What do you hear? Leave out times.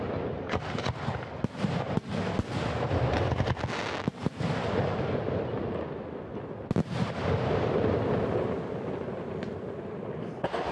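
Fireworks display: a dense barrage of aerial shells bursting.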